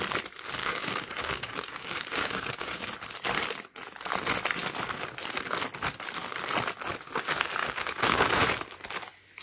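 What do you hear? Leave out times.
Plastic packaging crinkling and rustling as a white plastic mailer and a clear plastic bag are handled and pulled open by hand.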